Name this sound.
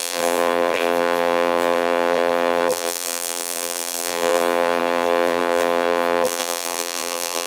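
arc welder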